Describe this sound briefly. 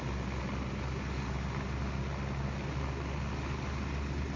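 Air-rescue helicopter running on the ground before take-off.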